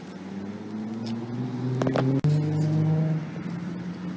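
A car's engine accelerating as it drives over the level crossing. The pitch rises, then drops about two and a half seconds in as it changes gear, and there are a few sharp knocks around two seconds in.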